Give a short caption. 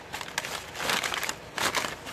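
Paper fast-food wrappers being handled and crumpled.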